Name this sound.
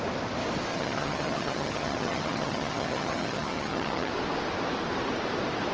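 water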